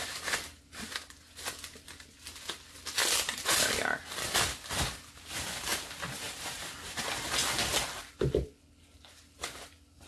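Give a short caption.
Plastic bubble wrap crinkling and rustling in fits and starts as gloved hands unwrap small gel polish bottles.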